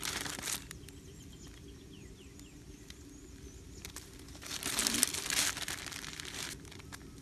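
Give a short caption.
Thin plastic bag crinkling in three short spells of rustling as a hand takes bait out of it, over a steady low outdoor hum.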